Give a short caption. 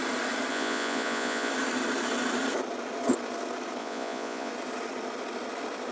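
Metal lathe running.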